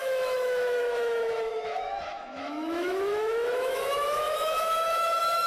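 Warning siren with a pitched wail falling in pitch and fading about two seconds in, then winding back up and holding a steady tone from about five seconds in.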